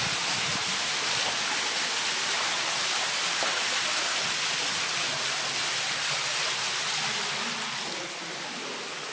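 Fountain jets splashing into a shallow pool, a steady rushing splash, a little quieter near the end.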